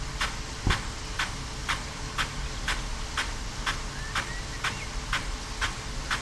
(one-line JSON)
{"title": "Green Ln, Malton, UK - field irrigation system ...", "date": "2020-05-24 06:22:00", "description": "field irrigation system ... xlr SASS to Zoom H6 ... SASS on back of tractor at the furthest arc of the spray unit before it kicks back and tracks back ...", "latitude": "54.12", "longitude": "-0.56", "altitude": "95", "timezone": "Europe/London"}